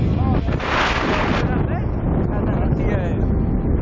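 Freefall wind buffeting the camera's microphone: a loud, steady rumble, with a brief brighter rush about a second in.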